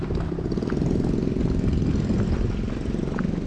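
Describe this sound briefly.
Motor vehicles passing on a street over a steady low rumble.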